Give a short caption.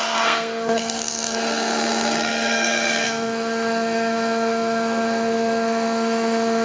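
Woodworking jointer running with a steady motor hum.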